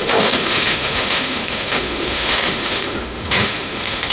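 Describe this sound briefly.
Cut sugarcane being loaded onto a truck by hand: a steady rustling hiss with four sharp knocks as armfuls of stalks land on the load.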